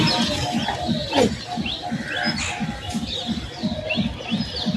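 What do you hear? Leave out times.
Outdoor ambience with birds chirping and calling.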